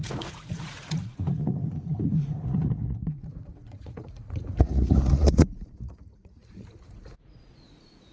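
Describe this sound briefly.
A plastic sit-on-top kayak being worked through a shallow creek blocked by fallen logs and hauled over a log: the hull knocks and scrapes against wood, with paddle strokes and water splashing.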